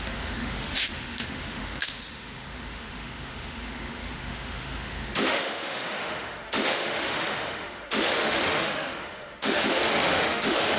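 Five AR-15 rifle shots at a steady slow pace, about one every one and a half seconds, the last two a little closer together. Each shot rings on in the concrete indoor range. Before them there is a steady rushing noise with a few light clicks.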